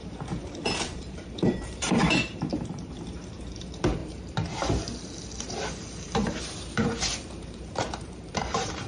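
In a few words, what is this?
pan and utensils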